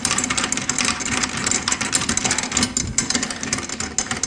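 Rapid, irregular metallic clicking and rattling of drum tension rods being spun by hand into their lugs through the hoop. The rods are only finger-tight, with no tension yet on the drum head.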